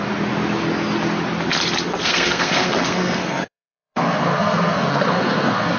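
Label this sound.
monkeys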